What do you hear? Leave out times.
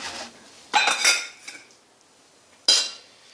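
Dried yeast granules pouring into a stainless steel mixing bowl with a faint hiss.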